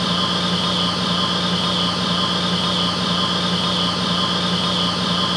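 A steady hum with hiss: a low drone and a high whine that wavers at an even pace, unchanging throughout.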